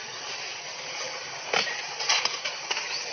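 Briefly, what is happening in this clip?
Outdoor ambience among trees: a steady high hiss with scattered short clicks and crackles, and a faint steady high tone.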